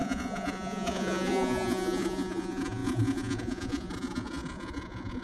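Model airplane's NGH GF38 four-stroke gasoline engine flying past. The engine note grows louder, peaks about one and a half seconds in with its pitch dropping as the plane passes, then fades as it flies away.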